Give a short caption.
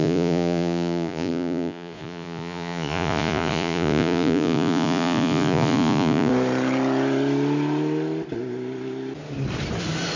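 Ford Fiesta R5 rally car's turbocharged 1.6-litre four-cylinder engine driven hard through corners, its revs falling and climbing again and again as it brakes, shifts down and accelerates away. It is heard in several short passes that cut one into the next.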